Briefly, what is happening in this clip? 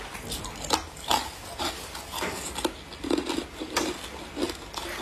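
Hard ice being bitten and crunched, a dense run of sharp cracks and crunches.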